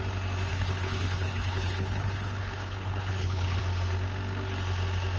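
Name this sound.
excavator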